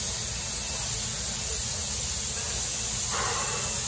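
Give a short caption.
A steam locomotive standing at rest, hissing steam steadily over a low rumble.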